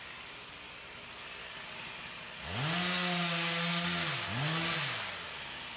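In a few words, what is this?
chainsaw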